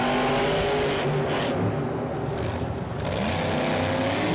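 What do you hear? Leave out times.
Monster truck supercharged V8 engines revving hard, their pitch rising and falling again and again under throttle.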